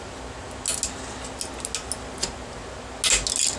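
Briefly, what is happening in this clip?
Metal pick scraping and prying at a hole in a 3D-printed plastic part held in a steel bench vise.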